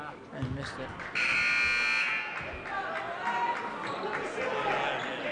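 Gymnasium scoreboard horn sounding once, about one and a half seconds in, a buzz with many overtones lasting just under a second, signalling a substitution. Voices carry on through the hall around it, with a thump about half a second in.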